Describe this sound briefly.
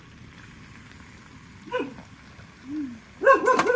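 Hot water running in a thin stream from a samovar tap into a glass teapot.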